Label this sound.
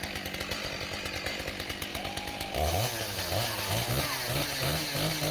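chainsaw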